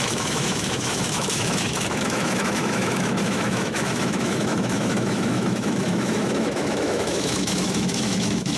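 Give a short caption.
Soft-touch car wash's cloth brushes and water spray scrubbing and slapping over the car, heard from inside the cabin.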